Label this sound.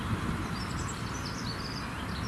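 wind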